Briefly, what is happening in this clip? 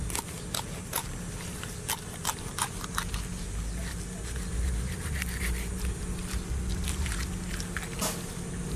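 A knife cutting through raw fish flesh and along the bones, clicking and scraping on a wooden chopping block in an irregular scatter of short sharp ticks, over a steady low rumble.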